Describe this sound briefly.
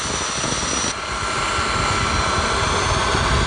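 Kingtech K45TP turbine-turboprop engine running with its propeller turning, a high turbine whine over propeller and exhaust noise.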